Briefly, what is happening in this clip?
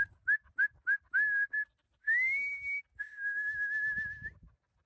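A person whistling to call dogs.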